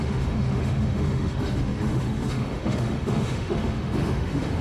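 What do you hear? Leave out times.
Freight cars of a long mixed train rolling past close by: a steady loud rumble of wheels on rail with clicks over the joints.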